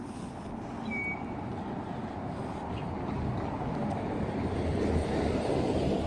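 A passing vehicle's rumble, growing steadily louder as it approaches.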